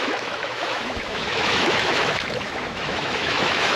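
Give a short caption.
Small waves lapping on a lake's pebbly shore, with water swishing around someone sitting in the shallows.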